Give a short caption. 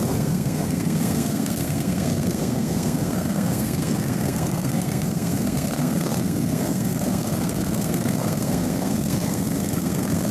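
Several small mini-bike engines running steadily at low riding speed, a continuous low buzz with no gaps.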